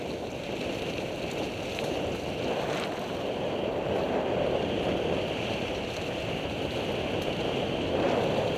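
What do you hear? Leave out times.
Mountain bike rolling over a dirt trail: a steady rush of wind on the microphone and tyre noise that grows louder as the bike gathers speed, with a few light rattles.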